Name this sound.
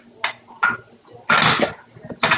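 toddler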